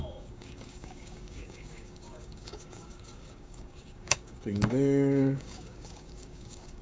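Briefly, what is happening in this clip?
Basketball trading cards being flipped through by hand, a faint steady rustling with scattered soft clicks.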